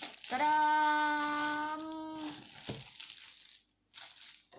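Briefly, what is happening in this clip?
Plastic packaging crinkling and rustling as a mailer bag and a clear inner plastic bag are handled and pulled open.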